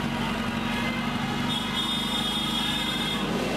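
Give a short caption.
Parade motorcycles' engines running steadily.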